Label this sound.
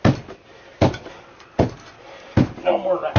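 hand tamper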